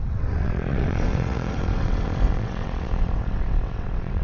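Jet noise from a Boeing 747-400's four GE CF6-80C2 turbofans as the airliner climbs out after takeoff. The noise swells about a second in and holds, over an uneven low rumble.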